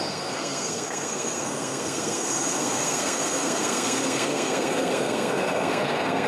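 Métro train running in a tiled tunnel: a steady rumble with a thin high whine, growing slowly louder.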